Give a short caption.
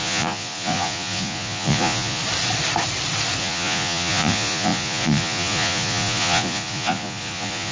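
Shredded cabbage, eggs and multigrain rice sizzling in a frying pan while a spatula stirs and scrapes them.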